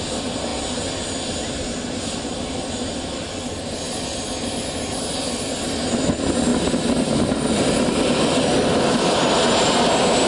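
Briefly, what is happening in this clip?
Model jet's kerosene gas turbine running on the ground with a steady high whine.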